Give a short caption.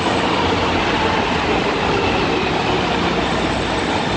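A metro train running through the station and slowing at the platform.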